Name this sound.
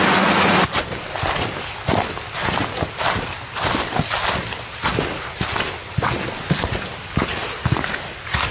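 footsteps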